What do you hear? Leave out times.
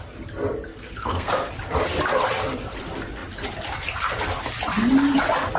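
Bathwater splashing and sloshing in a tub as a black leopard is washed and scrubbed by hand.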